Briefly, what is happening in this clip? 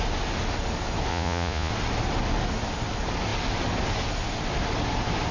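A row of vertical form fill seal packaging machines running together on a snack line: a steady dense mechanical din.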